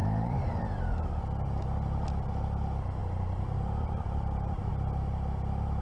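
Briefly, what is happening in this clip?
Motorcycle engine running at low speed, its pitch swinging up and down as the throttle is opened and closed.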